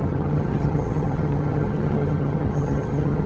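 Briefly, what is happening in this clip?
Airbus A321-200 cabin noise in flight: the steady, even low roar of the engines and airflow.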